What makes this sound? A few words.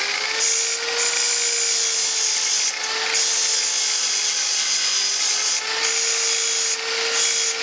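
angle grinder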